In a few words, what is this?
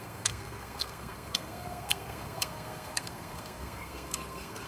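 clicks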